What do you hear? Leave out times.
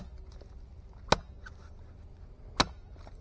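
A blade chopping into dead wood.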